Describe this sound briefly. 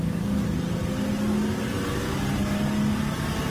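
Race car engine heard on board under hard racing: it repeatedly climbs in pitch through the revs, drops back at each gear change, and rises again.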